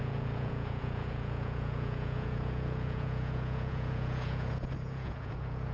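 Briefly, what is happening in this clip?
Vehicle engine running at a steady cruise with road and wind noise.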